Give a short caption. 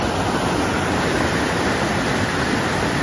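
Whitewater rapids of a rocky mountain river rushing steadily, a constant hiss of water across all pitches.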